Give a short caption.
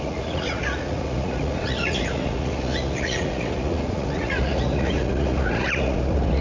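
Wild birds calling.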